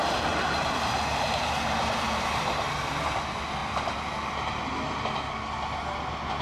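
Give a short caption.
KiHa 2400 diesel railcar approaching and passing.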